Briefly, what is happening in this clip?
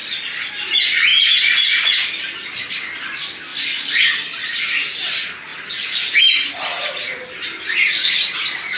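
Chopi blackbirds (graúnas) calling without pause: a chatter of sharp, varied notes.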